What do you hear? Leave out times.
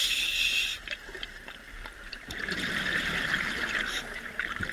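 Scuba diver breathing through a regulator underwater.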